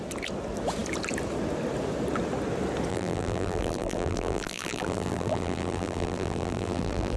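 Water splashing and sloshing as a trout is released by hand into a shallow stream, over the steady rush of the current. A few short, sharp splashes stand out, the loudest cluster about four and a half seconds in.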